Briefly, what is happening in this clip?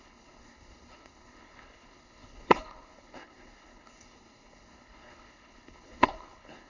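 A tennis racket strikes the ball on three serves.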